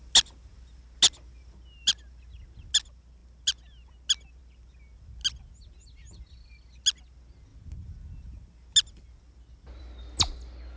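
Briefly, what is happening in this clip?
Sharp single chirps from a small animal.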